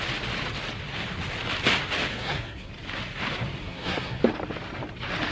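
Rustling of bean vines and leaves being handled and pulled apart as pods are picked, with several louder brushes over a steady hiss.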